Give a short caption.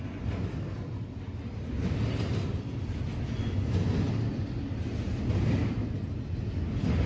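GE ES44AH diesel locomotive's air horn sounds a short blast.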